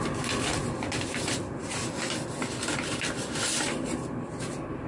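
Paper rustling and crinkling in a run of short crackles as a red paper lai see envelope is handled and opened and a banknote is pulled out of it.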